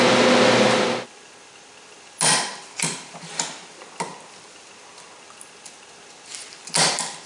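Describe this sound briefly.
An electric welder humming steadily.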